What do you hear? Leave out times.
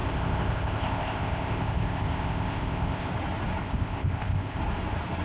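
Steady low hum under a haze of background noise.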